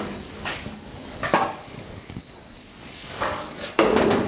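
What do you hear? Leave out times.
Old sheet-steel hood panel of a 1939 Hudson truck being set on the front of the truck and shoved into position: a series of clunks and knocks at uneven intervals, metal on metal.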